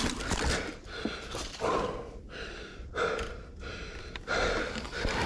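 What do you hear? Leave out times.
Arctic Leopard electric bike ridden off road.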